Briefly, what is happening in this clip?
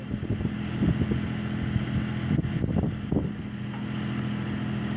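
Tractor diesel engine running steadily under load, driving the hydraulic pump of a rear-mounted backhoe as it digs.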